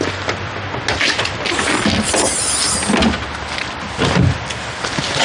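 Luggage being loaded into a car's open boot: irregular knocks and clunks, with a plastic bag rustling about two to three seconds in.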